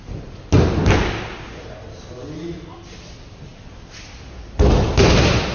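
Aikido breakfalls: a thrown partner landing on judo mats twice, each landing a heavy double thud of body and slapping arm on the mat. The first comes about half a second in and the second near the end.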